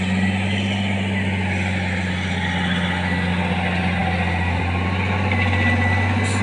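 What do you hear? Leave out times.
Diesel engine of a LiuGong wheel loader running steadily under load as the machine drives up to a tipper truck and lifts its loaded bucket.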